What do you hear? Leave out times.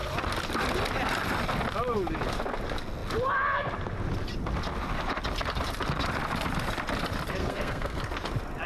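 Mountain bikes clattering down a loose, dusty rock section under a steady rush of tyre and trail noise.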